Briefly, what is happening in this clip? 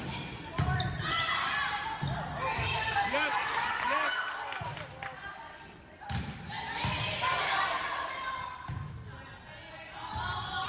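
Volleyball being played on a hardwood gym court: repeated thuds of the ball being struck and bouncing, and of players' feet, under indistinct calls and chatter from players and spectators, echoing in the gymnasium.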